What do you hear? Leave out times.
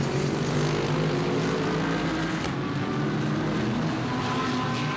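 A pack of GTD-class GT3 race cars running past together, many engine notes overlapping, several rising in pitch as the cars accelerate.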